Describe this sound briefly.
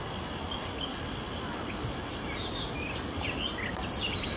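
Wild bird chirping.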